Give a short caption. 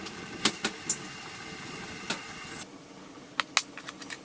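A wood-stove fire burning, with scattered crackles and pops over a steady rush.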